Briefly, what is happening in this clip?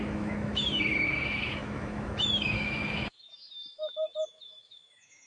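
Birds calling over a steady background hum: short hooked notes.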